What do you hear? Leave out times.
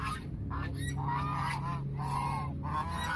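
A flock of domestic geese honking, many short calls overlapping one after another.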